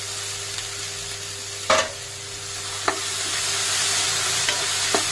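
Boiled green peas tipped into a hot oiled kadai of onions, starting a sizzle that grows louder, then stirred with a plastic spoon. A sharp knock against the pan about one and a half seconds in, and a few lighter clicks of the spoon on the pan after it.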